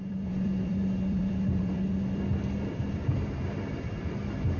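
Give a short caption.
Cabin noise of an Embraer ERJ-145 taxiing: a steady hum from its rear-mounted turbofan engines over a low, uneven rumble from the wheels on the taxiway.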